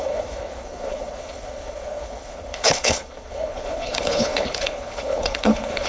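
Airsoft rifle shots: two sharp, loud cracks about a quarter second apart about three seconds in, and another single crack later, with lighter clicks in between.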